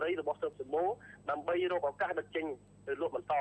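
Speech only: a news narrator's voice talking steadily, most likely in Khmer.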